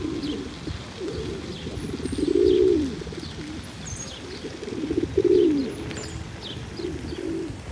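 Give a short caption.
Feral pigeons cooing.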